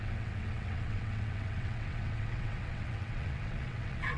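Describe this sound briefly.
Diesel engine of a state transport bus running steadily under way, with a strong low hum and road noise heard from the driver's cabin.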